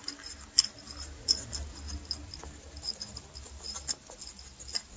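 Two guinea pigs crunching dry pellets and oat grains: faint, irregular crisp clicks of chewing, over a low steady hum.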